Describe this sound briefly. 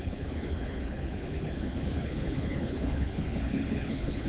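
Freight train of autorack cars rolling steadily past, a continuous rumble of steel wheels on the rails.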